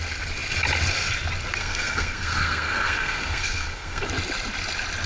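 Alpacka packraft being paddled on a river: steady water noise with a low rumble, and a few short knocks about a second in.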